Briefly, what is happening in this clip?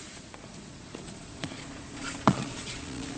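A few scattered knocks and scuffing sounds, like movement and footsteps on a hard floor.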